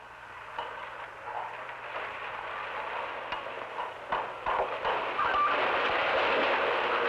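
An old truck coming along a dirt road, its engine and rattling getting steadily louder as it approaches, with scattered sharp clicks.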